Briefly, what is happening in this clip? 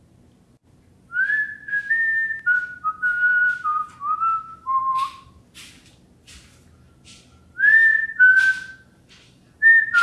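A person whistling a tune in three phrases of short gliding notes, with a few sharp clicks between the phrases.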